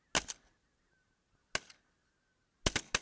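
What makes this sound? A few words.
shotgun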